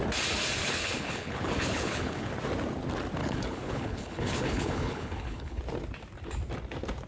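Kingsford charcoal briquettes pouring out of a paper bag into a steel charcoal basket with expanded-metal mesh sides, a continuous clattering rattle of lumps tumbling onto lumps and metal. It is loudest in the first second, swells again about halfway through, then thins out as the bag runs empty.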